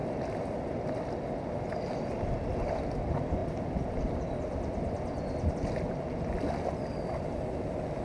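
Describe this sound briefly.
Steady rush of a flowing river mixed with wind on the microphone, with faint short high chirps now and then.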